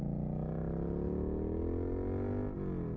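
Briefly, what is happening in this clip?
2017 Triumph Street Twin's 900 cc parallel-twin engine, through a Termignoni two-into-one full exhaust, accelerating onto the highway.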